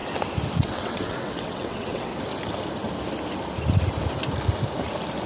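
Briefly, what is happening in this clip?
Crickets chirping in a steady, evenly spaced rhythm. A few soft footsteps and knocks of hikers and trekking poles on rocky ground come through it.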